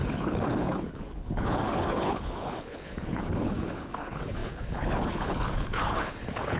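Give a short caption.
HEAD skis scraping and carving over chopped-up piste snow, the rush of the edges swelling and fading with each turn, mixed with wind on the microphone.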